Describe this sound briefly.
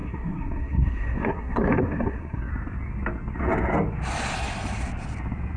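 Scattered knocks and clatter of cookware being handled at a gas stove, over a steady low rumble.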